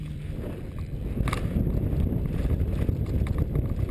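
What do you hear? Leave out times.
Wind rumbling on a helmet-mounted camera's microphone over the rattle and clatter of a downhill mountain bike on a rough dirt and rock trail.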